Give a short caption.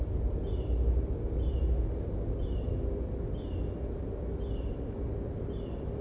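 A steady low rumble.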